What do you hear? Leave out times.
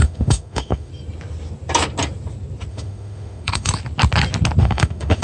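Steel sockets and extension bars clinking against each other in a metal toolbox drawer as a hand rummages for a T27 Torx socket.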